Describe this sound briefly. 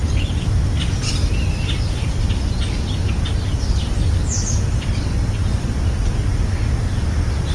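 European starlings giving scattered short chirps and whistles, over a steady low rumble.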